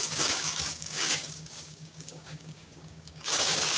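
Packaging being pulled and torn open by hand: a few short rustles and tears, then a longer, louder tearing near the end.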